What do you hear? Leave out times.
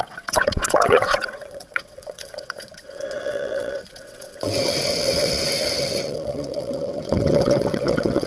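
Scuba diver breathing through a regulator underwater.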